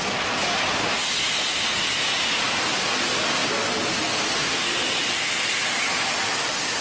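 Galvanizing line machinery running, a steady loud hissing din.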